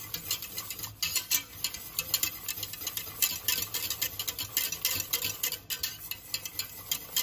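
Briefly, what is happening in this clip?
Wire balloon whisk beating a milk-and-cream béchamel sauce in a stainless steel pot: a fast run of ticks and scrapes as the wires hit the pot's sides and bottom.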